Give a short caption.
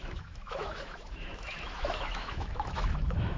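Wind buffeting the microphone and sea water slapping a small outrigger boat, with faint ticking from an overhead jigging reel as its handle is cranked while a fish is played.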